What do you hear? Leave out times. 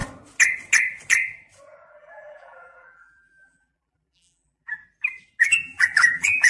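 Yellow-vented bulbul singing: a few notes.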